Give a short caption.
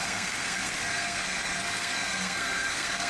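Snack pellet production line machinery running steadily: a constant mechanical hum with several steady whining tones over it.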